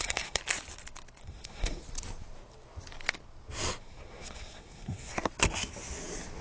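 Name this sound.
foil wrapper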